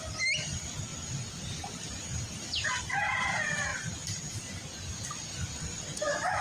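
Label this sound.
rooster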